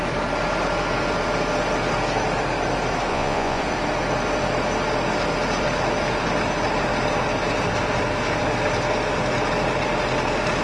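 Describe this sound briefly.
Colloid mill running steadily while grinding peanuts into peanut butter paste: a dense mechanical whir with a steady hum.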